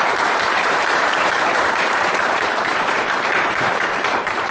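Audience applauding: many hands clapping together in a dense patter that thins out near the end.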